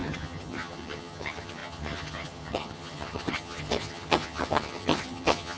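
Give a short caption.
Footsteps on asphalt: light, irregular clicks and taps from small dogs' paws and claws as they walk on leash, mixed with the walker's steps.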